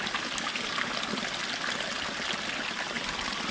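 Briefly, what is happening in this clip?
Natural freshwater spring trickling steadily over rocks into a shallow pool, a continuous flow with many small splashes.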